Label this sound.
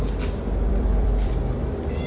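cat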